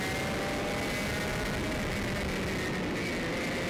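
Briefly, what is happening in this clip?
Komet K77 two-stroke kart engine at racing speed, loud and close.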